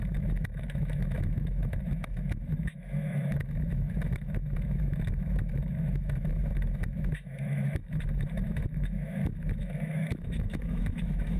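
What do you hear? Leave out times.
Mountain bike riding over a dirt forest trail, heard from a camera mounted on the bike: a loud, continuous low rumble with constant rattling and knocks from the bumps.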